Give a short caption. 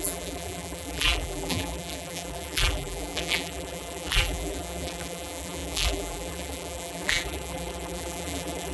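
Pressure flaking a knapped stone blade with a hand-held pressure flaker.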